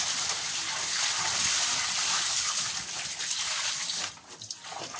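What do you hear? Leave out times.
Water trickling and splashing in a basin as laundry is washed and rinsed by hand, steady with a few brief pauses.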